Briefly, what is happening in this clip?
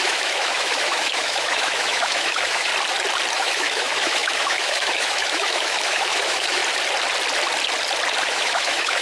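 Water pouring off a roof into a pond: a steady splashing rush of the falling stream hitting the water, with scattered sharper drip splashes.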